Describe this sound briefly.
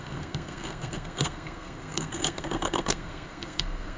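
Knife blade shaving wood off a pencil by hand: a few light ticks.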